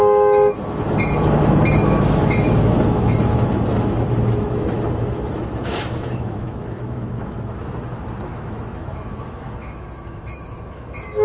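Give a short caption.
Diesel locomotive's multi-chime air horn.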